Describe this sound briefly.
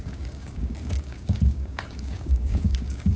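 A spatula stirring thick canned pumpkin purée and instant pudding powder in a mixing bowl. It makes a wet scraping sound.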